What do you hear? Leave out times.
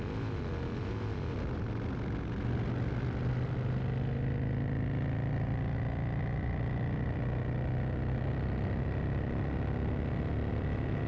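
Nitro-burning 1000cc Vincent V-twin engine running flat out at top speed, about 165–168 mph, with heavy wind rush over the bike-mounted camera.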